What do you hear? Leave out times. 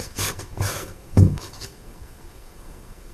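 Eraser rubbing back and forth on medium-surface charcoal drawing paper in fast, dense scrubbing strokes.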